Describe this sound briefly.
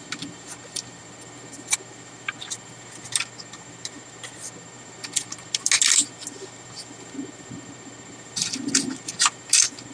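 Scattered small clicks and taps of wires and a circuit board being handled against a drone's plastic shell.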